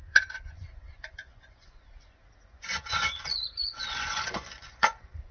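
Dry wood being handled: a few sharp clicks, then two rough scraping, rubbing passes about three and four seconds in, and a last sharp knock near the end.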